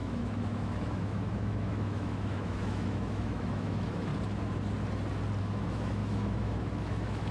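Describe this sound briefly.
Container ship's diesel engine droning steadily as it passes close, a low even hum, with water washing along the hull and wind buffeting the microphone.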